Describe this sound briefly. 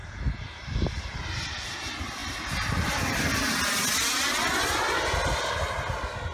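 Turbine engine of a large scale model jet making a fast pass.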